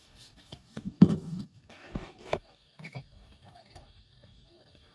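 Insects chirring steadily in the background, with a few scattered knocks and one louder thump about a second in.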